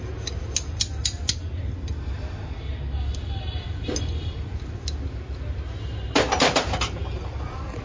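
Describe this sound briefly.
Brass utensils being handled, clinking against each other.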